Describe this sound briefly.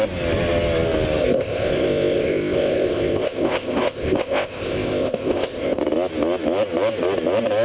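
Honda ATC250R three-wheeler's two-stroke engine under way, its pitch climbing repeatedly and dropping back as the throttle is worked through the gears.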